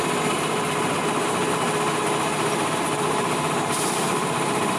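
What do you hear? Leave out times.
Small boat's motor running steadily at a constant speed, loud and close, an even drone with a few fixed tones.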